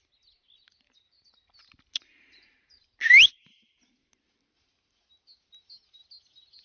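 A sharp click, then a moment later a single loud whistle that slides quickly upward, the loudest sound here. Near the end, a small bird chirps faintly in quick short notes.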